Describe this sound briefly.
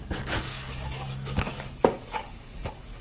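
Cardboard product box being opened by hand, its flip-top lid lifted: cardboard rubbing and a few soft scrapes and clicks.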